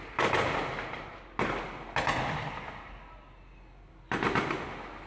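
Gunshots: about five sharp cracks at irregular intervals, the last two or three close together near the end, each ringing out and fading over about a second.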